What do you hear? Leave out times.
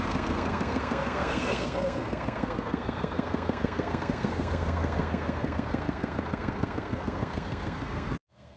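A small engine running steadily with a fast, even chugging pulse.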